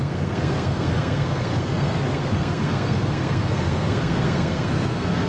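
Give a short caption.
Steady rushing outdoor noise.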